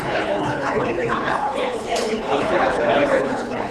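Indistinct chatter of many people talking at once, a room full of overlapping conversations.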